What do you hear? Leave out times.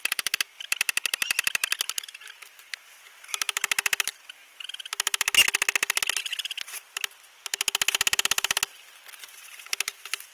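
Rubber mallet striking a long-bladed scraper, chipping ice off a wooden chicken ramp.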